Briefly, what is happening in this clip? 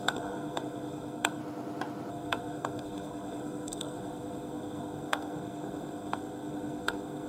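Scattered single clicks of a computer mouse, about a dozen at irregular intervals, over a steady low hum.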